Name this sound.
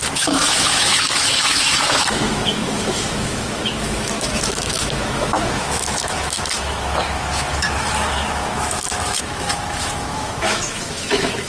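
pouring water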